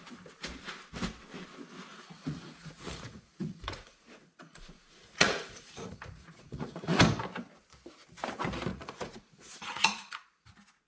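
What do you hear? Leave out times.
Irregular thuds and knocks with some rustling as things are moved around in a VW Golf MK6 SportWagen's cargo area and the cargo floor panel is lifted off the spare-wheel well.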